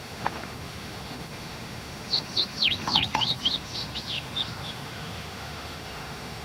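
A songbird sings one quick phrase of varied high chirps and sweeping notes, about two and a half seconds long. A single click comes shortly before it, over a steady faint hiss of outdoor background.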